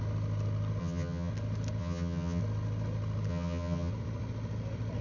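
Diesel engines of a tractor and a backhoe loader running steadily at low revs, giving a deep, even hum. A few light clicks and clatters come through in the first half.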